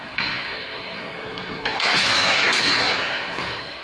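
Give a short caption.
Training swords striking in a sparring bout.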